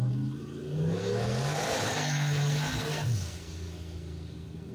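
Turbocharged 351 Windsor V8 in a 1986 Fox body Mustang under hard acceleration, heard from inside the cabin: the revs climb, dip briefly about a second in, climb again, then fall away a little past three seconds in.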